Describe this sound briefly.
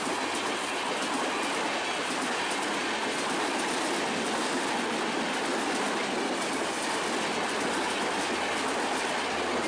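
Broad-gauge diesel passenger trains passing close at speed: a loud, steady rush of coaches with wheels clattering over the rail joints.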